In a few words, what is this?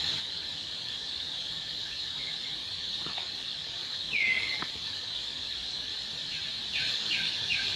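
animal calls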